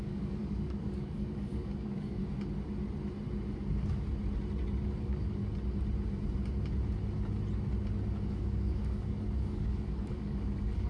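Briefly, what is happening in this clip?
Airbus A320 cabin noise.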